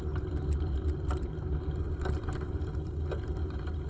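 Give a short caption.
Mountain bike ridden along a paved path, heard through a handlebar-mounted camera: a steady low rumble with frequent sharp clicks and rattles as the bike jolts over the surface.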